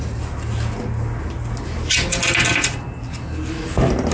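A short run of light metallic clinks and jingles about halfway through, then a single knock near the end, over a steady low hum.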